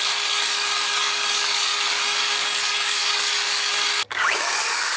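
Angle grinder with a sanding disc running steadily and grinding against the drive links of a chainsaw chain, dressing off the mushroomed burrs left after the chain was thrown so it runs around the bar smoothly. The sound breaks off sharply about three and a half seconds in and resumes just as loud a moment later.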